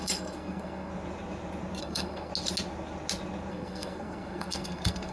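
Small sharp clicks and crinkles of tweezers and a clear plastic protective film being handled and peeled off a phone's screen frame. The clicks are scattered, with a cluster a couple of seconds in and more near the end, over a low steady hum.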